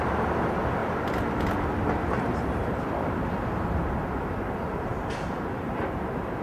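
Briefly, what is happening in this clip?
Steady outdoor background rumble and hiss that slowly grows quieter, with a few faint clicks scattered through it.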